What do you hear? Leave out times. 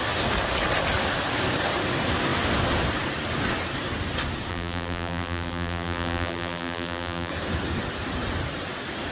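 Hurricane-force wind and rain blowing hard: a loud, steady rush with a heavy low rumble of wind buffeting the phone's microphone.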